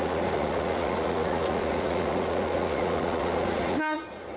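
Diesel shunting locomotive Y133 running steadily close by. About four seconds in comes a brief, loud pitched toot, after which the engine sound drops away sharply.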